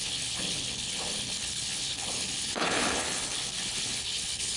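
A single sharp knock about three seconds in as the outer tie rod end, just unthreaded from the inner tie rod, comes off, over a steady hiss.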